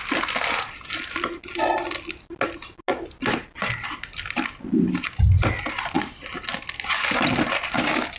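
Paintbrushes being pulled out of the wire loops on a cardboard backing card: rustling and scraping of brush handles against card and wire, with scattered clicks and taps and a few dull thumps about five and a half seconds in.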